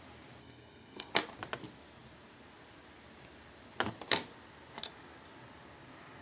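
Small sharp clicks and taps from handling a rebuildable vape atomizer and a pointed metal wicking tool, in two short clusters about half a second in and about three and a half seconds in, over a faint steady hiss.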